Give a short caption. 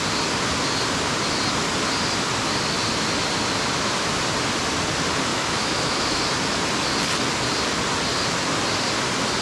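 Waterfall running at very high water, a steady, even rush of falling water.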